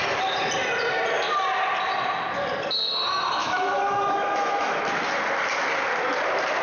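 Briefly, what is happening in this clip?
Basketball game in a gymnasium: a basketball bouncing on the hardwood floor with scattered sharp knocks, under voices of players and spectators calling out throughout, echoing in the large hall.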